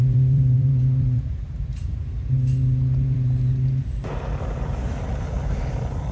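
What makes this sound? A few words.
horn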